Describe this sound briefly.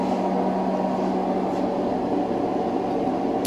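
Wire-feed welder arc crackling in four runs.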